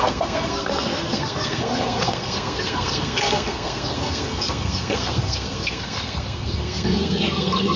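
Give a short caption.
Chickens clucking over a fast, even, high-pitched chirping.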